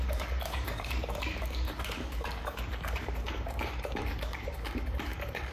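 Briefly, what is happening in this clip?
A dog eating from a bowl: a quick, uneven run of small wet clicks, with a low steady rumble underneath.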